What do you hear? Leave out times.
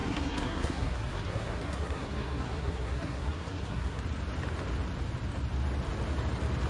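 Rain falling on a car's roof and windscreen, heard from inside the cabin as a steady hiss with scattered drop ticks, over a steady low rumble of the moving car.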